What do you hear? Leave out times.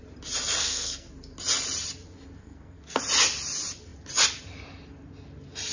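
Aerosol can of penetrating lubricant (rust and moisture remover) sprayed in hissing spurts.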